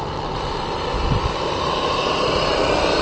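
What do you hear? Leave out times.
Hand-made live-steam model speed boat's single-cylinder steam engine running at speed with a steady buzz, growing louder as the boat comes close.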